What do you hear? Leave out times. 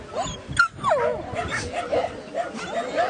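A dog barking over and over in rapid, repeated barks, with people's voices underneath.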